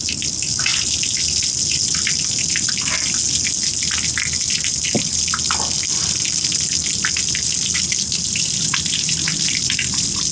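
Water from a garden hose spilling and splattering from a Suzuki 175 outboard's lower unit onto paving stones: a steady hiss with many small drips and splashes.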